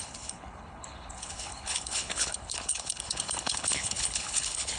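Thin snow over grass crunching under a cocker spaniel puppy as it steps and noses through it: a run of quick, irregular crackles, loudest about halfway through.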